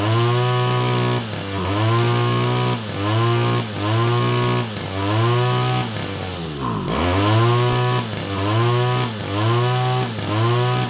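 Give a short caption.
Stihl backpack brush cutter's two-stroke engine, freshly tuned for more power, running at high revs.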